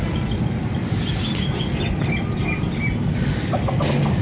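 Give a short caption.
Domestic chickens clucking over a steady low noise.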